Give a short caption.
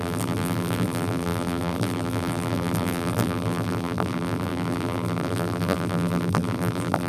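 Pieces of largehead hairtail (ikan layur) frying in hot oil in a pan: a steady sizzle with scattered small pops of spitting oil.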